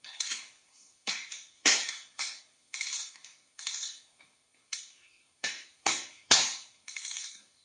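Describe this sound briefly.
Ratchet wrench clicking in short quick bursts, mixed with sharp single knocks of metal tools, while bolts are worked on the clutch.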